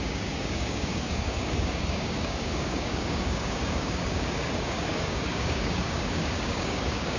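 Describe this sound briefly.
Waterfall pouring into a plunge pool.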